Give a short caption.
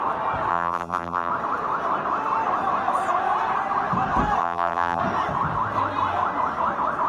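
Ambulance siren sounding a rapid, steady warble, on and on without a break.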